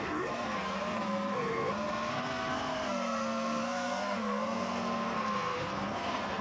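FPV quadcopter's electric motors and propellers whining in flight, the pitch rising and falling with the throttle, with one steady tone held beneath the changing pitch.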